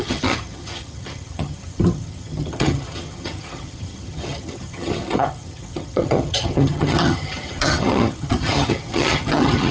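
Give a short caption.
A wooden drawer box sliding on metal drawer runners in a cabinet carcass, pushed in and pulled back several times: repeated knocks and clicks with stretches of sliding rub as it is fitted onto the runners.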